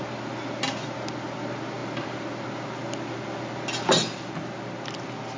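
Kitchen clatter as sliced mushrooms are handled in a plastic colander at a sink: a short knock about a second in and a louder clatter about four seconds in, over a steady background hum.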